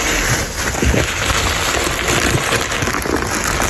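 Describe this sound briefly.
Bubble wrap and plastic bags crinkling and rustling as hands rummage through the packing in a cardboard box, with many small crackles throughout.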